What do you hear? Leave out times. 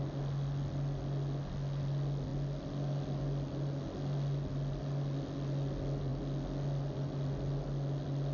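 Rigid inflatable boat's engine running at a constant cruising speed, a loud steady drone, with water rushing past the hull.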